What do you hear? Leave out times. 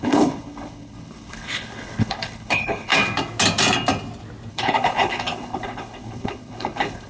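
Hand-tool work on metal fittings: runs of rapid small clicks, like a ratchet or threads turning, and occasional sharp metallic knocks.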